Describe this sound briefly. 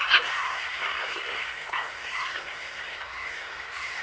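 Terns calling.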